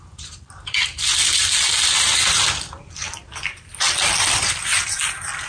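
Soft rustling of cloth, in two stretches of a couple of seconds each, as a baby monkey in a shiny dress is held and shifted in someone's arms.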